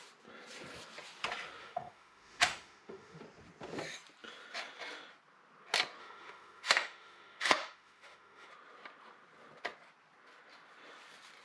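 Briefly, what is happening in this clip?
Handling noise from a 20-gauge pump-action shotgun's barrel and receiver as they are fitted back together: metal scraping and rattling.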